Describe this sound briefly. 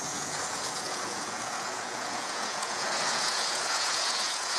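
Hornby Railroad GWR 101 class 0-4-0 tank engine model running steadily along the track, hauling a train of six coaches in a pulling test.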